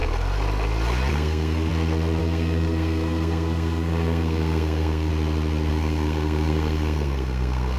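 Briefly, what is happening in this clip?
Paramotor engine close behind the microphone, idling low for most of the first two-thirds.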